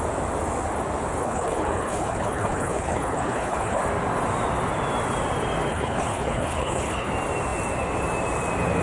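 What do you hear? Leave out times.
Boeing 767-300ER's jet engines on approach and landing.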